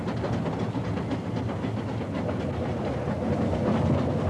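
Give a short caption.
Small narrow-gauge steam locomotive running along and hauling an open wooden passenger truck: a steady rumble of the engine with the clatter of wheels on rail.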